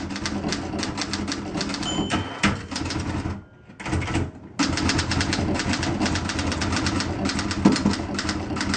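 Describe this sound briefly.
Fast, steady typing on a 1960 Olympia SG-1 standard manual typewriter: type bars striking the platen in quick succession.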